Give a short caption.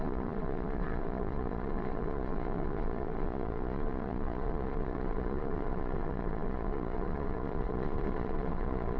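London Overground Class 172 Turbostar diesel multiple unit standing at the platform with its diesel engines idling. The hum is steady.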